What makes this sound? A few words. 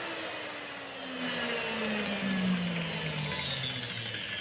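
angle grinder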